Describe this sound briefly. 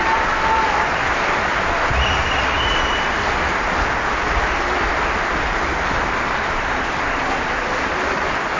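A large concert audience applauding steadily.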